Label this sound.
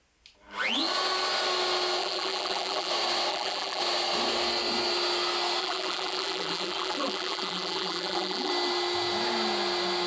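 CNC router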